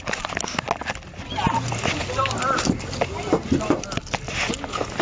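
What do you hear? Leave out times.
Scuffling and irregular knocks and clicks from a body-worn camera rubbed and bumped against clothing during a struggle, with muffled voices underneath.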